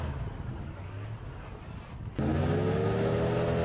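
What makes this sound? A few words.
car engine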